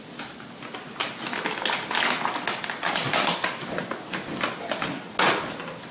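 A Pomeranian's paws tapping and scuffling on a hardwood floor as it fusses at its booties: a run of faint, irregular clicks, with one sharper knock about five and a half seconds in.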